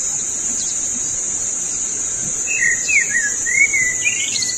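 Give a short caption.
Steady high-pitched drone of insects.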